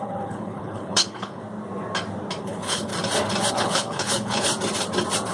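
Peeled raw potato grated by hand on a flat stainless-steel grater, rasping strokes. A few separate scrapes at first, then regular strokes about three or four a second from about three seconds in.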